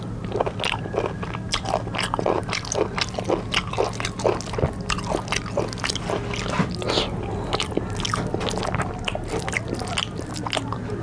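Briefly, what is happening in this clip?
Close-miked chewing of hand-fed biryani rice: a steady run of short, sharp wet mouth clicks and smacks.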